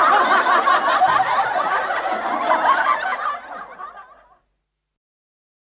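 Several voices laughing and snickering together, fading out about four seconds in.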